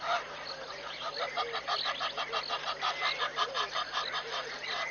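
An animal giving a rapid series of harsh honking calls, about five a second, starting about a second in and running until near the end.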